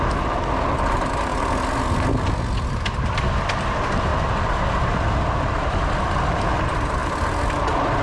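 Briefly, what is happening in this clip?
Wind buffeting the microphone of a moving action camera, a steady low rumble.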